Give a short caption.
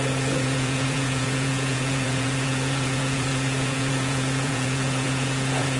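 Steady low hum with an even hiss behind it, unchanging throughout: the background noise of the recording during a pause in the talk.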